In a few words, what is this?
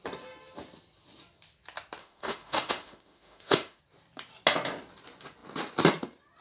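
plastic packaging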